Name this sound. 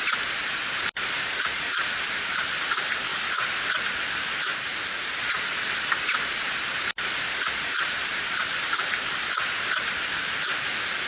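bat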